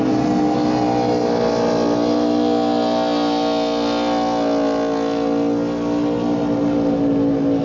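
NASCAR truck's V8 engine held at steady high revs during a burnout, rear tyres spinning and smoking on the asphalt.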